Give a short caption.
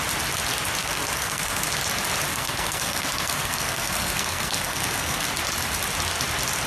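Heavy rain falling steadily on a wooden deck, garden leaves and a thatched roof edge, with water running off the thatch: an even, dense hiss of drops that does not let up.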